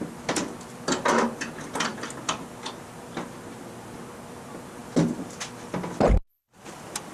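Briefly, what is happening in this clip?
A TIG welding arc on an aluminium fuel tank, a steady loud buzzing hiss with a hum running through it as the filler-neck bung is welded in, stopping and restarting a few times.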